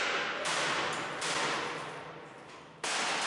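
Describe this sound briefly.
A computer keyboard being smashed against a concrete floor.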